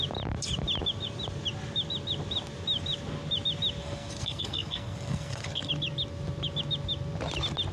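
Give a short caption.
Baby chickens peeping.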